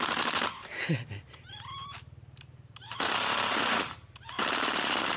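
National 12 V cordless oil-pulse (hydraulic impulse) driver driving a screw, triggered in three bursts of rapid pulsing, each under a second long.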